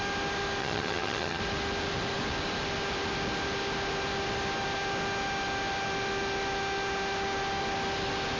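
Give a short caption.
Onboard sound of a Funjet electric model jet in flight: loud rushing hiss from the airflow over the model, with the electric motor and propeller whine on top.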